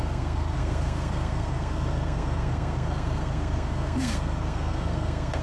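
Steady low hum of a parked car's idling engine, heard from inside the closed cabin, with a single sharp click near the end.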